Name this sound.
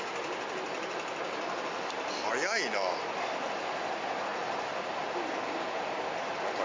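escalator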